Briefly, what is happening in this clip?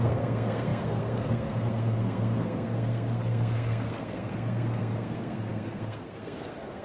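Quad Yamaha 425 V8 outboard motors on a center-console boat running at speed, a steady low drone with water rushing along the hull.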